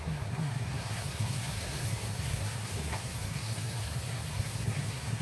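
Minced beef frying in oil in a stainless steel pot, sizzling steadily as a wooden spoon stirs it through, over a steady low hum.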